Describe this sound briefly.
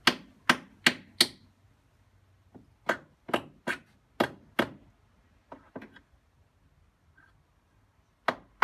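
A hammer driving nails into rough-sawn timber paling on the side of a deck.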